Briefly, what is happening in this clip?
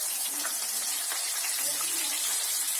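A flour-dredged fish, wet from a dip in lemon water, lowered into hot frying oil, which sizzles steadily from just after it goes in.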